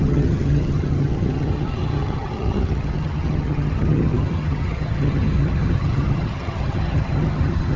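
Boeing 767-300 freighter's jet engines at taxi power, a low uneven rumble; a faint high engine whine comes in near the end as the aircraft turns nose-on.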